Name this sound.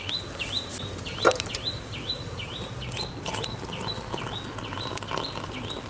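plastic packet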